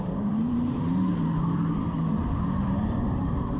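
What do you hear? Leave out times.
Drift cars sliding sideways around the track, engines revving up and down again and again while the tyres skid and spin in smoke.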